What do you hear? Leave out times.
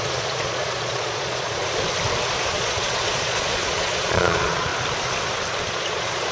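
Low, steady background hiss of outdoor ambience at the water's edge.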